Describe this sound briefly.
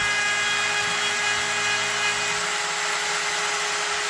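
X-Carve CNC router milling: its spindle motor runs with a steady high whine and cutting noise.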